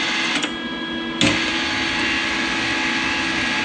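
Lincoln Easy-MIG 140 wire-feed drive motor running as the gun trigger is pulled, pushing wire through the liner with the contact tip out. A short run stops under a second in, and a longer run goes from about a second and a half until just before the end. The welder's cooling fan runs steadily underneath.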